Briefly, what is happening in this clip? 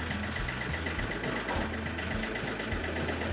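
John Deere compact tractor's Yanmar diesel engine running steadily at low speed, about a minute after a cold start, as the tractor creeps forward.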